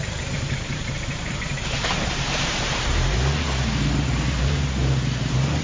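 A 4x4 pickup's engine running under load as it drives down a steep bank into a river, with water sloshing around it. About halfway through the engine gets louder and its note drops deeper.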